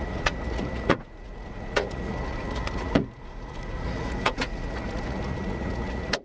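Storm wind rushing over the microphone, broken by sharp knocks every second or so; the rush drops away suddenly twice, each time right after a knock. A faint steady high whine runs underneath.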